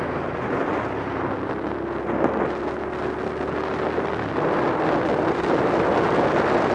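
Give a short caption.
Motorcycle engine running steadily at riding speed, heard from the bike with heavy wind rush over the microphone.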